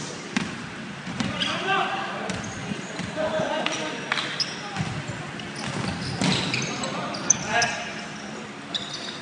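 Basketball game on a wooden indoor court: the ball bouncing on the floor, with sharp knocks scattered throughout, and players' voices calling out to each other in a large gym hall.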